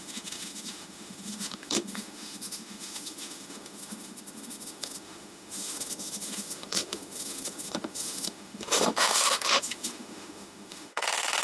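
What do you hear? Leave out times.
Scattered small clicks and knocks of tools and leather on a granite slab.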